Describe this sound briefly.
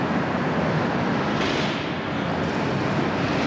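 Go-kart engines running as several karts race around the track, their sound swelling and fading as they pass.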